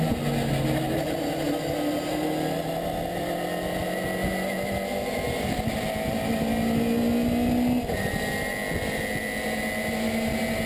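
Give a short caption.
Race pickup truck's engine heard from inside the cab at racing speed, its pitch repeatedly climbing under acceleration and dropping sharply at each gear change.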